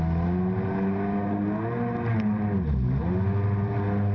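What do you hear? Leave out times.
Engine of a small motor craft running at speed on the water.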